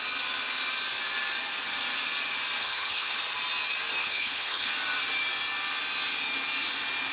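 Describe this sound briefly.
Corded circular saw cutting through a sheet of plywood subfloor, a steady whine with the blade in the wood.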